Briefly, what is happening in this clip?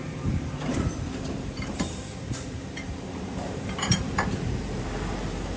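Steady hum of a CNC machining center, with scattered sharp metallic clinks and clicks as a socket wrench is handled around the steel clamp holding the workpiece.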